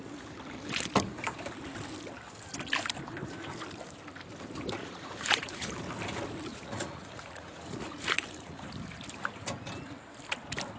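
Kayak being paddled: water lapping and sloshing against the hull under wind on the microphone, with a sharp splash from the paddle every two to three seconds.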